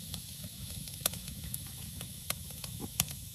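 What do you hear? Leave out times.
Wood campfire crackling, with frequent sharp, irregular pops over a steady low rush.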